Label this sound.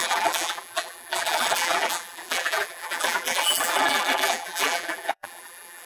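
sink hole plug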